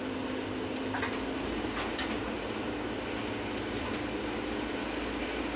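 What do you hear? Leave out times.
VMZ-100 trolleybus heard from inside while under way: a steady running noise with an electric hum that shifts in pitch a few times, and a few sharp clicks and rattles from the body.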